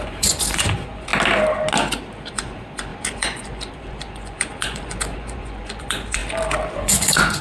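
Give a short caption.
Fingers working glossy slime in a small plastic cup: irregular short sticky squelches and squeaks.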